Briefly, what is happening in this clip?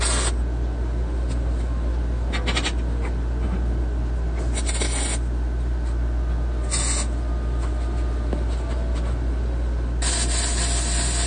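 MIG welder tacking steel sheet panels together.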